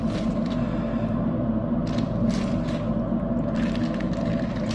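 String and a plastic sausage casing rustling and scraping in a few short spells as the end of a filled casing is tied off by hand, over a steady machine hum with several fixed pitches.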